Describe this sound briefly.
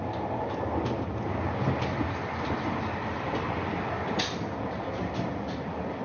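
JR Hokkaido limited express train running at speed, heard from inside as one walks between cars.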